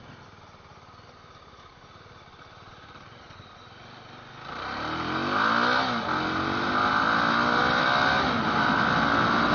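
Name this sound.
motorcycle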